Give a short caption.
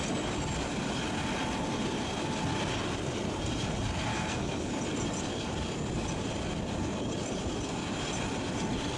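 Morbark HT1684 Predator tracked slow-speed shredder working under load: a steady heavy engine drone with the crunching and grinding of waste wood in the shredding chamber, an excavator loading it alongside.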